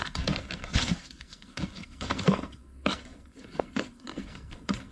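Packaging of a self-heating hot pot kit being handled and unwrapped: plastic crinkling and tearing, with irregular clicks and taps.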